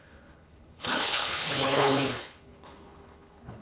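A person blowing their nose into a tissue: one forceful blow of about a second and a half, starting about a second in and getting louder before stopping abruptly.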